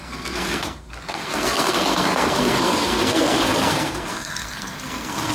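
Small electric motor of a toy RC car whirring as it runs, loudest from about a second in until about four seconds in, then fainter.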